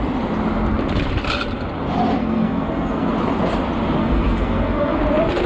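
Steady rushing wind and rolling noise from a mountain bike being ridden, with a few knocks as it goes over bumps.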